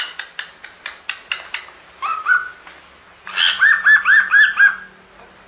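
Common hill myna calling. It gives a run of quick clicking notes, then a short rising whistle, and then a loud burst of about six rapid, arching whistled notes.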